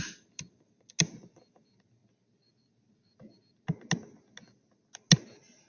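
Irregular, scattered clicks and taps of a stylus on a tablet screen during handwriting, about half a dozen spread over a few seconds with near silence between them.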